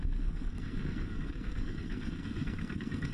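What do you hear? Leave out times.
A two-wheel walking tractor's single-cylinder diesel engine runs loud and steady, hauling a trailer loaded with rice sacks.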